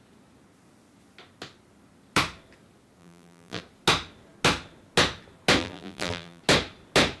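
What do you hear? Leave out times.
A hammer drives a steel punch onto a copper cable lug resting on the anvil of a bench vise, crimping the lug onto a battery cable. A few light taps come first.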